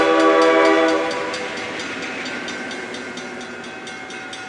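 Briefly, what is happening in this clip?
Alco diesel locomotive's air horn sounding a chord in two blasts.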